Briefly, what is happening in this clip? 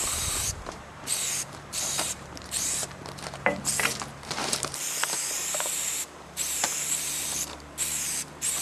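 Aerosol spray-paint can with a fat cap hissing in short bursts, starting and stopping many times as each tag's letters are sprayed.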